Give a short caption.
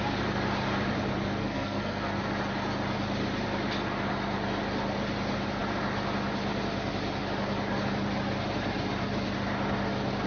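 Sawdust rotary dryer line running: a steady, loud machinery drone with a constant low hum from its drive motors.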